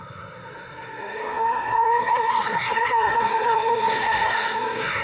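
High-pitched electric whine of a Proboat Supersonic Wake 48 RC speedboat's TP4090 730kv brushless motor on a speed run, its ZTW 300A ESC set to 15 degrees timing. The whine climbs in pitch over the first second or so, holds steady and loud, then drops sharply in pitch about five seconds in.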